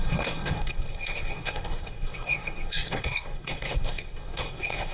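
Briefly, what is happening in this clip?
Small metal parts and hand tools clicking and clinking as they are handled, a series of short irregular clicks, some with a brief ring.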